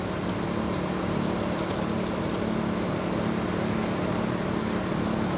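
A small engine running steadily at a constant drone. It is the power unit driving the hydraulic rescue tools.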